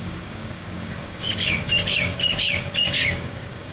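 A bird chirping: a quick run of about five short high calls lasting about two seconds.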